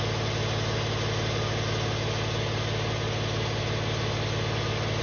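Engine of a high-pressure drain jetting machine running steadily at constant speed, a low even hum.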